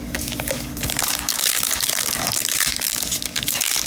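Foil wrapper of a hockey card pack crinkling and tearing as it is pulled open by hand, a dense crackle that starts about a second in.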